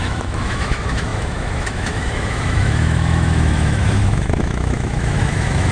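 Small motorcycle engines running in city traffic at a junction, with an engine note swelling and falling about three seconds in.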